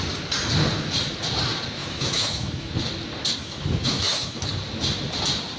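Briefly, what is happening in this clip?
Automatic high-speed wire mesh welding machine running, welding 3–6.5 mm steel wire into mesh: a rapid, uneven run of metallic clanks and knocks from the welding heads and wire feed cycling, over a steady high hiss.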